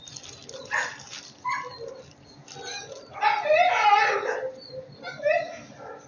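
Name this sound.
dog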